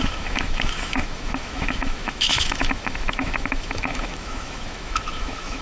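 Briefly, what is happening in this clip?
Water sloshing and slapping against a plastic sit-on-top fishing kayak on a swelly sea.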